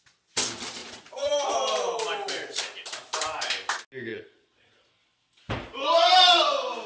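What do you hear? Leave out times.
A ball knocking into empty plastic water bottles set up as bowling pins.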